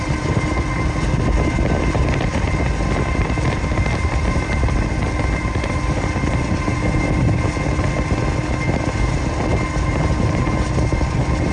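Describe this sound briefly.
Steady driving rumble and wind noise from a car pacing a moving Canadian National freight train, with a few constant hums running through it.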